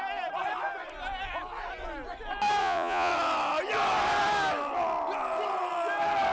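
A group of men shouting together in a team war cry, many voices at once, getting louder about two seconds in.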